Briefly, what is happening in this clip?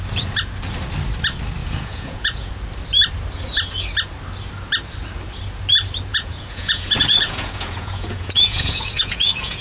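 Aviary finches and waxbills calling with many short, high chirps throughout, with a few brief flurries of wing flapping.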